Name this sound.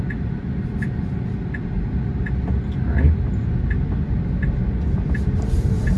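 turn signal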